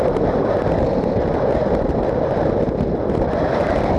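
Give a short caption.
Steady rush of wind buffeting the microphone of a camera mounted on the rear decklid of a moving Dodge Stealth, mixed with road noise, swelling a little now and then.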